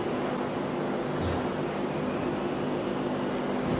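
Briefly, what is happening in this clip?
Electric radio-controlled race cars running laps on an indoor track: a steady, even noise of motors and tyres with a constant hum under it and faint whines rising and falling.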